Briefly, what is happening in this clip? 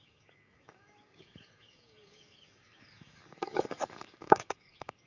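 Garlic cloves crushed with a stone on a wooden chopping board.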